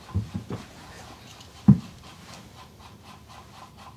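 A hairbrush rubbing in repeated strokes through long hair, with a few soft knocks in the first second and one sharp thump about two seconds in.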